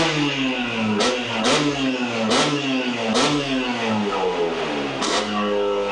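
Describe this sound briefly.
Vespa PX with a Quattrini 244cc two-stroke engine and expansion-chamber exhaust on a rolling-road dyno, making a full-throttle pull.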